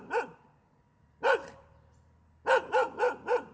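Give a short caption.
A dog barking over and over in quick runs of two to four barks, with a short pause between runs.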